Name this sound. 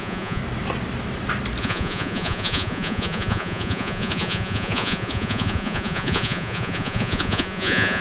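keyboard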